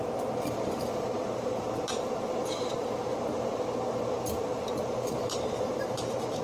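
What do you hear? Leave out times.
A metal utensil scraping and chipping at a block of ice frozen in a metal bowl, with a steady scraping and frequent small knocks and clinks of metal on ice and metal.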